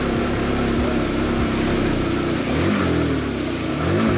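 Yamaha R15 M motorcycle's single-cylinder engine running under way, revved up and back down twice in quick succession near the end.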